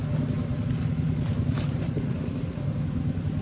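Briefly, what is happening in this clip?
A steady low motor drone.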